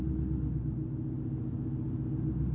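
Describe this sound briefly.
2015 Ford Mustang GT's 5.0-litre V8 idling with a steady low rumble.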